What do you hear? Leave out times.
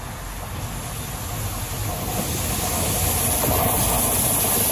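EF65 electric locomotive hauling unpowered Tokyo Metro Marunouchi Line 2000-series cars past at track level.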